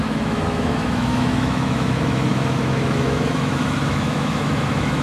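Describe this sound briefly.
Heavy diesel engine of a DAF truck hauling a concrete mixer semi-trailer, running steadily with a deep even hum.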